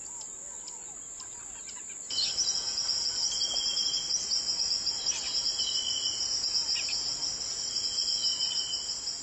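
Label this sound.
insect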